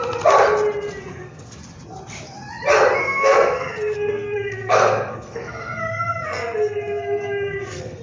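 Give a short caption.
Dogs barking over and over in quick clusters, mixed with a few longer calls that fall in pitch.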